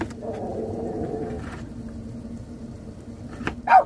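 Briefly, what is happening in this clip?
Lunch being made in a camper van's small kitchen: scattered light clicks and knocks of utensils over a steady low hum.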